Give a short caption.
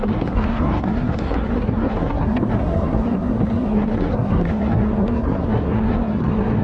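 Outboard motor of a small fishing boat running at steady cruising speed, a constant drone, with wind buffeting the microphone.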